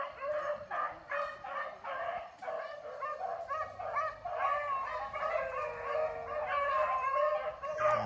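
A pack of rabbit dogs baying and yelping together on a rabbit's scent trail, many overlapping calls with no break.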